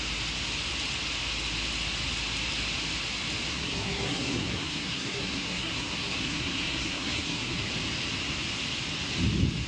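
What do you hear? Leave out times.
Heavy rain falling steadily, with rumbles of thunder.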